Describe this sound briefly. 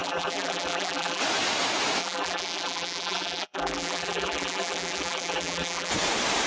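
Waterfall pouring down stepped rock ledges into a pool: a steady rushing hiss of falling water.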